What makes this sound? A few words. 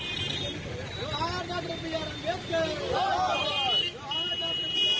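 street traffic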